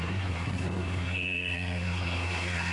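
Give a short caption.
Auto-rickshaw ride heard from inside the open passenger compartment: a steady low engine hum with road and traffic noise.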